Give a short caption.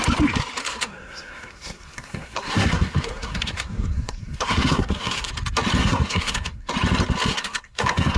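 Small single-cylinder engine of a Sears generator being pull-started by its recoil starter, about six pulls, each turning it over with a quick chuffing of compression strokes. It does not catch or fire; the engine has compression but no spark at the plug.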